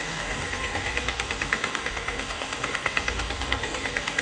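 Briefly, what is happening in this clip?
AMK-75 belt sharpener, driven by a sewing-machine-type motor, running a compound-dressed leather stropping belt with a steady hum.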